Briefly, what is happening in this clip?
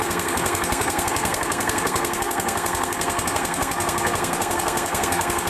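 Single-cylinder 8 hp diesel water-pump engine running steadily with a rapid, even knocking beat. Water gushes from the pump's outlet pipe into a channel beneath it.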